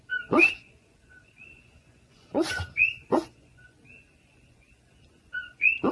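A sleeping dog giving short yips and soft barks in its sleep, once near the start, three in a quick run around the middle and two or three more near the end.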